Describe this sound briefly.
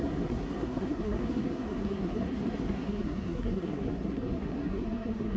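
Electric kettle heating water toward the boil: a steady rushing, bubbling noise with a low hum.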